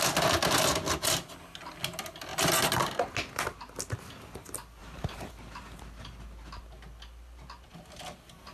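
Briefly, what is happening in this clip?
A VHS cassette being pushed into a JVC video recorder.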